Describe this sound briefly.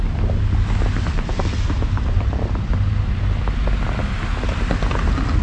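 Footsteps crunching on snow, an irregular crackle of many small clicks, over a steady low rumble.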